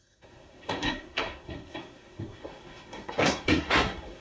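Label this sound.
knocks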